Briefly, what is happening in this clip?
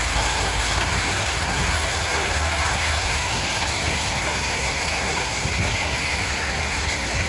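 Pond fountain jets spraying up and splashing back onto the water, a steady hiss of falling spray, with a low rumble underneath.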